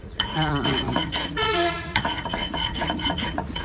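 A cloth-wrapped object rubbed back and forth on a flat stone slab by hand: a continuous rasping grind with squeaky tones that rise and fall with the strokes.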